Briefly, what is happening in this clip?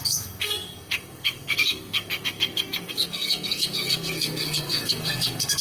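Long-tailed shrike (cendet) calling its repeated sharp 'toet toet' notes.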